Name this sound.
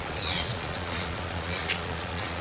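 birds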